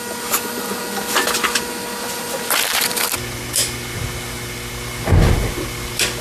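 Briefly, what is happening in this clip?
Scattered clicks and taps of hands handling a small plastic switch box, its wiring and screws.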